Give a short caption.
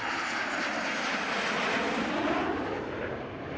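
Belgian Air Force F-16 fighter jet engine running as the jet flies its landing approach, a loud continuous jet roar with a high whine whose pitch sweeps slowly as the aircraft moves past.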